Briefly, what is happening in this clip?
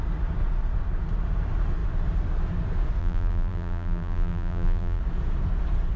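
Steady cab noise of a 2001 Ford F350 work truck cruising at highway speed: its 6.8-litre V10 gas engine running under the tyre and wind noise, mostly low-pitched and unchanging.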